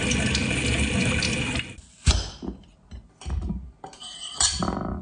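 Kitchen tap water running steadily for about two seconds, then a sharp knock and a few scattered light kitchen handling noises.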